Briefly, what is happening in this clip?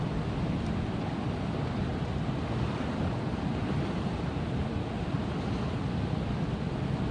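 Whitewater river rapids rushing steadily, with a few faint clicks here and there.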